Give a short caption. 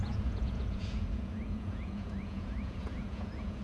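Car running on the road, heard from inside the cabin as a low steady rumble that fades gradually.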